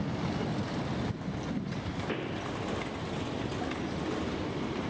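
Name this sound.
traffic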